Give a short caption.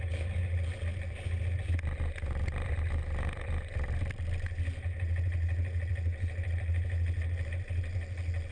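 Several classic motorcycle engines, among them a Norton 750 Commando's parallel twin close to the microphone, idling together in a loud, steady low rumble.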